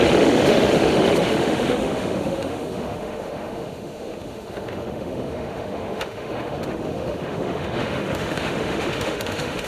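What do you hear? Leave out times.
Wind rushing over the camera and bicycle tyres rolling on a dirt trail during a fast mountain-bike ride, swelling and easing with speed, with scattered small rattles and clicks from the bike.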